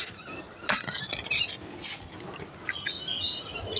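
A single sharp click about half a second in while a clay wood-fired stove is being lit, then small birds chirping near the end.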